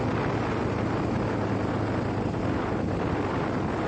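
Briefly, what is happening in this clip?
Wind rushing over the microphone while riding a Tufan Istiqlal 250 motorcycle, with the bike's engine running steadily underneath.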